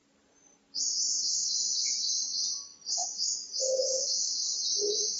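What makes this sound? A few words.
cricket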